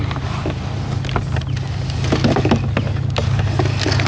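Insulated electrical wires being drawn off loose coils and pulled into a PVC conduit fitting: scattered light clicks and rustles, bunched up about two and a half seconds in, over a steady low hum.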